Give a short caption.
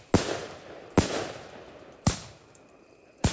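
Fireworks going off.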